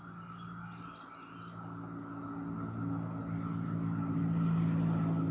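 Chorus of 17-year periodical cicadas (Magicicada): a steady, unbroken high drone. A bird gives a few quick chirps about half a second in, and a motor vehicle's engine grows louder from about one and a half seconds in, becoming the loudest sound near the end.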